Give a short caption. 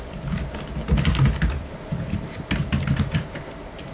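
Typing on a computer keyboard: bursts of quick keystrokes separated by short pauses.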